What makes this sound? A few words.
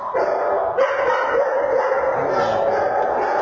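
dogs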